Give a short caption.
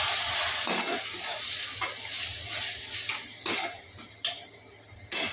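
Green chilli and ginger paste sizzling in hot oil with fried onions in a metal kadhai.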